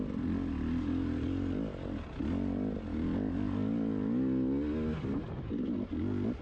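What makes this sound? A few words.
motorcycle engine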